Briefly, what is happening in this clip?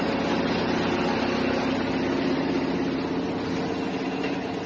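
Electric-motor-driven tire strip cutter running with a steady mechanical hum.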